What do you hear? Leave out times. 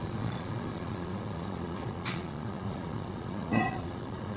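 Steady low background rumble.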